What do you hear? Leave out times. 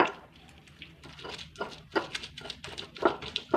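Stone pestle knocking and grinding against a stone mortar as it crushes chillies and tomatoes into sambal.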